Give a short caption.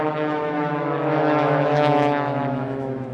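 Propeller engines of several Extra 300LP aerobatic aircraft flying past in formation.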